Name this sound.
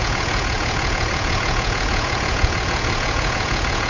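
background noise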